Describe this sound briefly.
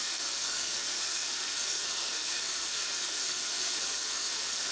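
Glassworker's gas torch burning with a steady, even hiss.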